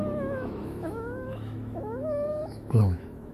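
A domestic cat meowing three times, in long calls that waver and glide in pitch. About two and a half seconds in comes a brief, louder sound with a falling pitch.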